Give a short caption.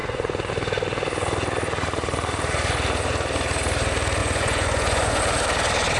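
Eurocopter EC130 B4 helicopter landing: its turbine and rotors are heard with a high whine, growing louder to a peak as it comes in close.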